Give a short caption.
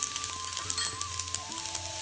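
Minced garlic sizzling in hot oil in a wok with shallots and ginger, a steady frying hiss.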